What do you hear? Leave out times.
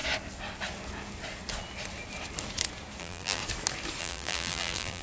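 Husky puppy biting and worrying a feather duster.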